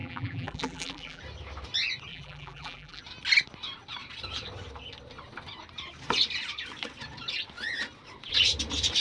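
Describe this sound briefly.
Week-old cockatiel chicks giving rapid, repeated raspy begging calls while being fed by an adult cockatiel.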